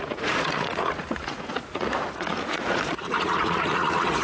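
Dry-ice pellets clattering and crunching as they are packed around a stainless steel pot. About three seconds in, a steady hiss starts as liquid ammonia runs in from a hose and boils off.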